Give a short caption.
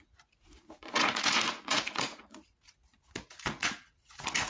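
A deck of tarot cards being shuffled by hand.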